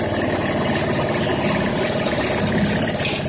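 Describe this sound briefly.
Yerf-Dog go-kart's small engine running steadily as the kart is driven slowly out of a garage onto a driveway.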